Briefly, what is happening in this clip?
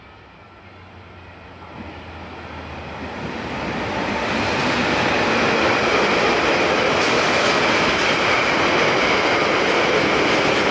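A train comes up the line and runs past along the platform.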